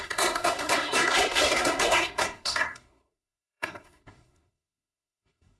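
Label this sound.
applause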